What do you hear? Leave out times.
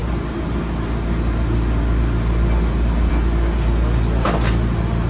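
Steady low rumble and hum of a train heard from inside the carriage.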